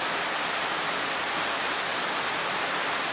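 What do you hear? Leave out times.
Rain falling steadily: an even, unbroken hiss with no separate drops or other sounds standing out.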